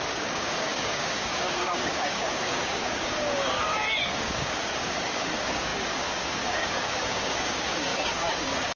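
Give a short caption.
Surf breaking on a sandy beach, a steady rush of waves, with faint voices talking nearby.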